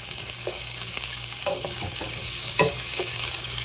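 Sausage frying in oil in a skillet, giving a steady sizzle. A wooden spatula stirs it and knocks against the pan a few times, loudest near the three-second mark.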